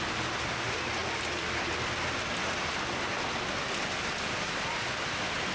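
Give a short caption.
Heavy rain pouring down onto a road: a loud, steady hiss of falling water, with the low hum of passing traffic faintly beneath it.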